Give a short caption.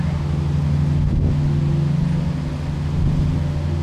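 A steady low motor hum, like an engine running at idle, with a few soft knocks near the microphone.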